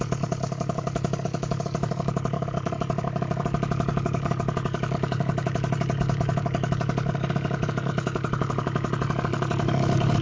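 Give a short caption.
Malaguti Phantom F12 scooter's tuned two-stroke engine, with a Stage6 Sport Pro MK2 cylinder, Mikuni TM24 carburettor and Yasuni C20 exhaust, idling steadily.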